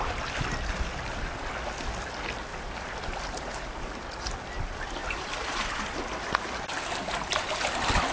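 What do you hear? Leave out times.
Seawater lapping, trickling and gurgling among shoreline rocks, with small splashes and clicks.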